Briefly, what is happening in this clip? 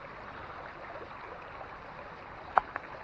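Shallow rocky creek flowing steadily over stones.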